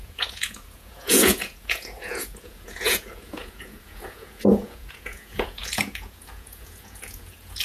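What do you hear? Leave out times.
Close-miked chewing and wet mouth sounds of someone eating steak, egg and rice.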